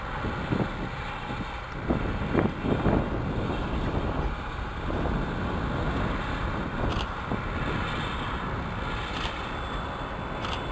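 Two SM48 diesel locomotives, one leading and one pushing at the rear, working hard up a grade with a freight train at a distance: a low, steady rumble, with wind on the microphone.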